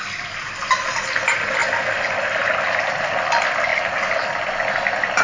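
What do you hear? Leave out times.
Beaten eggs sizzling in hot oil in a nonstick kadai.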